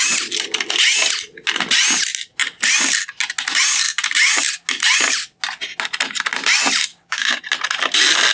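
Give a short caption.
Cordless electric screwdriver with a T20 Torx bit backing screws out of a plastic headlight housing. It runs in a series of short bursts with brief pauses between them, one after another.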